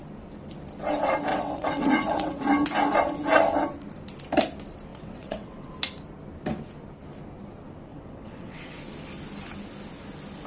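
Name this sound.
frying pan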